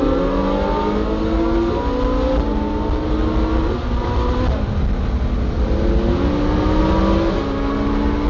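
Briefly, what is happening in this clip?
Ferrari 458 Spider's naturally aspirated V8 accelerating hard several times, its note rising and stepping down with each quick upshift, in about four bursts. A steady low wind rumble from open-top driving runs underneath.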